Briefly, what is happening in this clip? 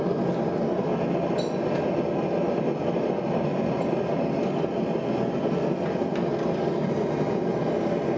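Gas forge burner running with a steady rushing roar while it heats a canister billet.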